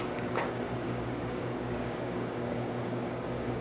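Electric room fan running steadily with a low hum, with a few faint clicks from hands working hair near the start.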